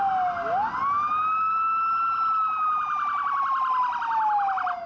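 Emergency-vehicle sirens: one wails, sliding slowly down in pitch and then quickly back up, twice, while a second, rapidly pulsing siren tone sounds over it and cuts off near the end.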